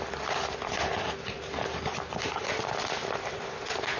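Irregular crinkles and clicks of a mailing envelope being handled and turned in the hands.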